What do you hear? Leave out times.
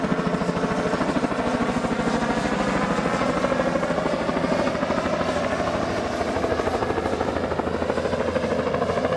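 Bell LongRanger turbine helicopter flying by: rapid rotor thudding over a steady whine from the turbine and tail rotor.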